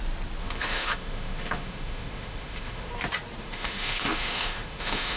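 A sheet of paper being folded in half and its crease smoothed down by hand: soft, scattered rustles and rubbing of paper, the longest a little past the middle, with a small click about a second in.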